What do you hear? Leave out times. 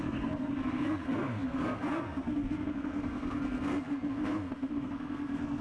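Yamaha FZR1000 inline-four motorcycle engine running loud on an open exhaust with no silencer.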